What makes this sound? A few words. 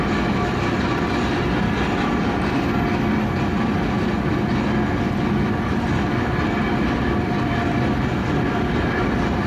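mechanical drone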